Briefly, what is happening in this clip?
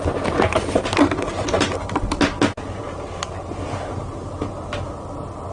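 Clicks, knocks and rustling from people moving and handling things in a small wooden room.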